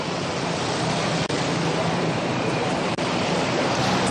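Steady road traffic noise: a continuous rush of passing vehicles with a low engine hum, picked up by a roadside microphone.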